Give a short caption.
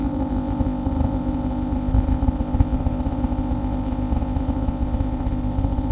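A 2018 BMW 440i's turbocharged 3.0-litre inline-six idling fast just after a cold start, heard at the M Performance exhaust tailpipe with its valves closed: a loud, steady, even drone.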